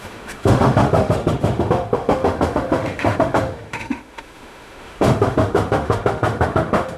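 Corrugated sheet-metal door being banged on rapidly by hand, rattling in its frame: two long runs of quick blows with a short pause between.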